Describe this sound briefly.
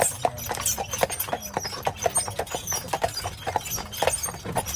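A pair of carriage horses walking on a paved trail, their hooves clip-clopping in a steady, continuous run of overlapping strikes.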